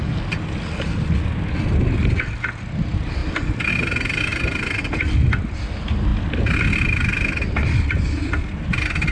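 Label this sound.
wind noise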